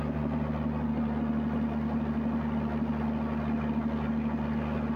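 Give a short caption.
Large diesel generator engine running steadily with a deep, even hum. The uploader takes the sound, along with the dark exhaust smoke, as a sign that something is wrong with the engine.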